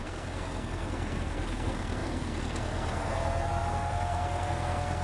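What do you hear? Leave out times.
A 1928 Ford Model A's four-cylinder flathead engine accelerating on the road, now running on a larger carburetor jet fitted to cure poor running at high rpm.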